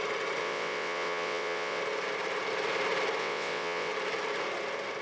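CNC lathe running, spinning an African blackwood blank for a bagpipe stock between centres: a steady machine hum with a few fixed tones over a hiss, swelling slightly about halfway through.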